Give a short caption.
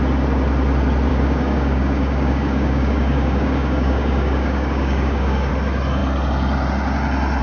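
Caterpillar D8R bulldozer's diesel engine idling steadily.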